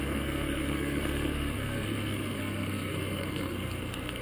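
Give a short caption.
Yamaha XTZ 125 motorcycle's single-cylinder four-stroke engine while riding.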